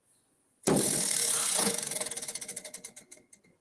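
Prize wheel spun by hand, its flapper clicking against the metal pegs around the rim. The clicks start suddenly about a second in, come rapidly at first, then slow and space out as the wheel loses speed, fading out just before it comes to rest.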